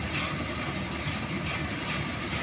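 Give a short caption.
Combine harvester working through a paddy field, its engine running steadily with a continuous mechanical clatter.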